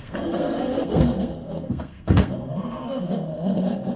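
Cats mating: a long, wavering, low yowling growl that rises and falls, with a sharp thump a little over two seconds in.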